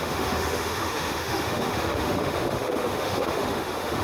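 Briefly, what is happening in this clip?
Diesel engine of a Doosan wheeled excavator running steadily while it digs and loads soil into a tractor trolley, with a few faint clicks along the way.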